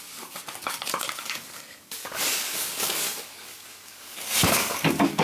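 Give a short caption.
Rustling and handling noises of people moving about a room, with four sharp knocks or clatters.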